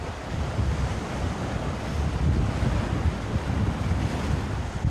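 Wind buffeting a phone's microphone: a steady rushing noise with gusty low rumble, and a short knock about five seconds in.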